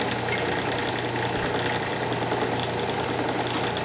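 Wood lathe running steadily with a wooden blank spinning on it, a constant motor hum under a noisy whir.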